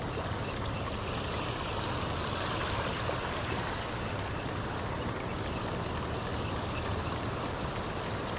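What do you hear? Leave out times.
Steady wash of water and wind noise on open water, as from a small boat afloat.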